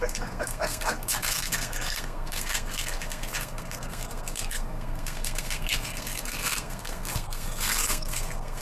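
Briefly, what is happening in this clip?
A trading-card pack's silvery wrapper being torn open and crinkled by gloved hands: a run of short, irregular crackles and rustles.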